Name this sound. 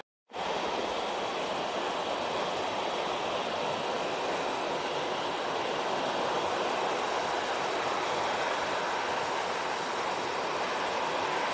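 rushing noise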